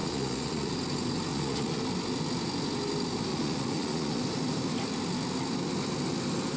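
Diesel engine of a JCB backhoe loader running steadily at an even speed, with no revving.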